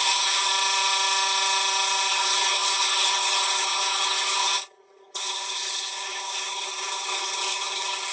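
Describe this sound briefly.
Electric scroll saw running at steady speed while its blade cuts a thin wooden board: a loud, even buzzing hum.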